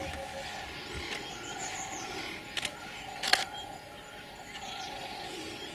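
Two sharp camera shutter clicks, the second and louder about a second after the first, against a steady outdoor background with faint high bird chirps.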